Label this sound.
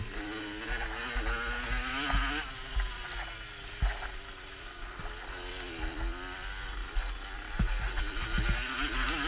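moped engine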